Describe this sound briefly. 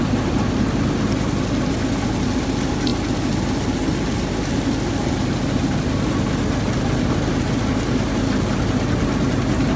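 Engine and belt-driven machinery of a tube-well boring rig running steadily.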